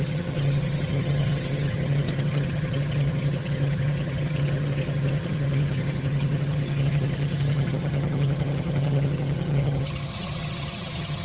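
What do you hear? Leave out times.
Cat 301.4C mini excavator's diesel engine idling steadily with a regular low beat, heard close from the operator's seat.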